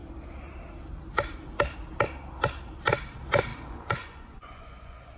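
Seven sharp blows, about two a second, of a wooden baton striking the axe head set on the end of a wooden axe handle, each with a short ring. The handle's top is being split to make room for a wedge.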